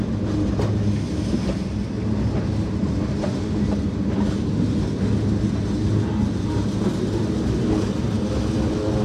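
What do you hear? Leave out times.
Freight train's loaded gondola cars rolling past under a steady low rumble, their wheels clicking over rail joints.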